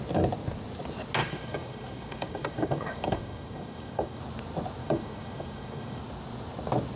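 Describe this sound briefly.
Irregular clicks and knocks as a 2022 Toyota Tundra side-view mirror is wiggled loose from its mount in the door.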